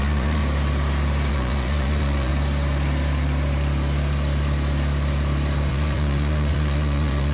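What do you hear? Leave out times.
Engine of a Vermeer D16x20 horizontal directional drill running steadily at constant speed, a continuous low drone that holds the same pitch and loudness throughout.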